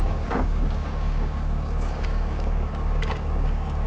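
Steady low mechanical hum from the 2005 Chrysler Crossfire Roadster while its hydraulic convertible top is being worked, with one sharp click about half a second in and a few faint ticks later.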